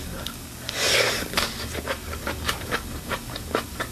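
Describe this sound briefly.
Close-miked chewing of chicken gizzards: many small crisp clicks and crunches at an irregular pace.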